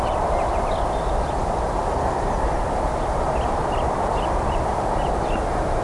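Boeing 777 jet engines at takeoff power, a steady roar as the airliner climbs away, with small birds chirping faintly over it.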